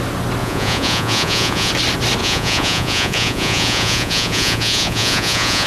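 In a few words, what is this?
tissue on paper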